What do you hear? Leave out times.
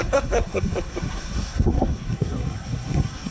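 A 4x4 SUV's engine working as the vehicle crawls over rough, rutted ground.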